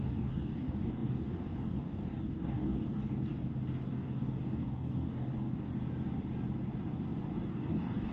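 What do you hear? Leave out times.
Large mining haul trucks driving past with a steady, heavy diesel engine rumble.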